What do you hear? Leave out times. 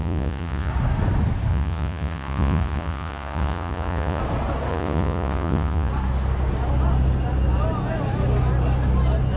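Street traffic with wind buffeting the microphone and indistinct voices nearby.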